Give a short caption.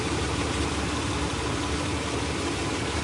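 Mercedes-Benz ML320's V6 engine idling, heard from inside the cabin.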